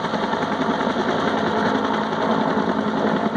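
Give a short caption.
Helicopter hovering and manoeuvring with a telephone pole slung on a long line, its main rotor beating in a fast, even chop.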